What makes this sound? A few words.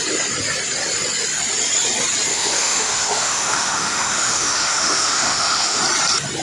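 hiss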